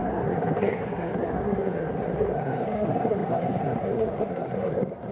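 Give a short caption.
Whine of an electric skateboard's dual 6355 brushless motors, falling slowly in pitch as the board coasts and slows.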